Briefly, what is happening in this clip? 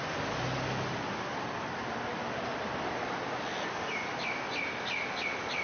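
Steady outdoor traffic noise.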